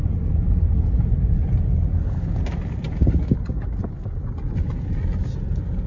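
Road noise inside a slow-moving car: a steady low rumble of tyres on a gravel road, with a few faint ticks about halfway through.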